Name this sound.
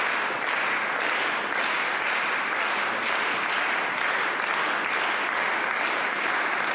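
audience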